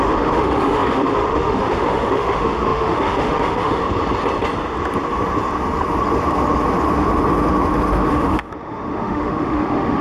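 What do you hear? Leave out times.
Passenger train coaches passing close at speed: a steady rush of wheels on rail with rapid clickety-clack over the rail joints.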